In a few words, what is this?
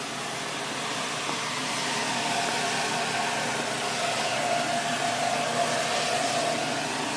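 machine hum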